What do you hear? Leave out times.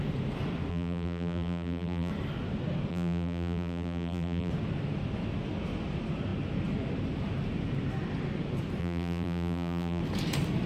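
Steady store background noise, an even low hum with a faint din of distant voices.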